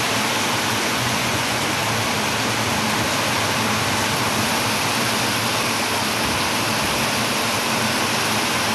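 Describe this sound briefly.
Heavy downpour, steady and loud, rain hammering onto a brick-paved courtyard and a flooded lane.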